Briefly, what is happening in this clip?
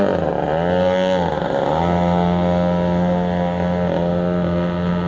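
21.2 cc Echo two-stroke string-trimmer engine with a straight pipe, running in an RC boat.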